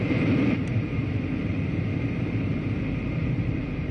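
Steady cabin noise inside a Boeing 737-800 descending to land: a low rumble of its CFM56 jet engines and the airflow, a little louder and hissier for the first moment before settling.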